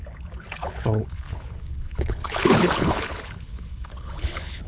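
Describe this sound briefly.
Water splashing and sloshing as a hooked sturgeon thrashes at the surface beside a landing net.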